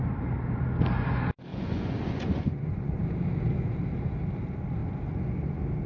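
Steady road and engine noise inside a moving car's cabin, with a brief sudden break a little over a second in.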